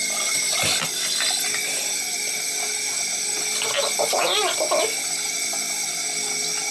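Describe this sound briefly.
Bathroom tap running steadily.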